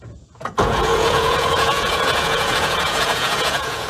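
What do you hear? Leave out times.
Starter cranking a 1954 Chevy truck's inline-six engine with its spark plugs out, spinning it freely to blow leftover oil out of the cylinders.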